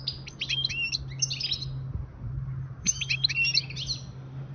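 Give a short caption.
European goldfinches twittering.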